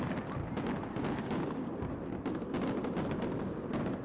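Aerial fireworks shells bursting in rapid succession: loud, overlapping bangs several per second.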